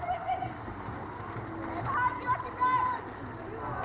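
Spectators shouting from the poolside: one drawn-out call near the start and a few high-pitched yells about two to three seconds in, over steady crowd noise.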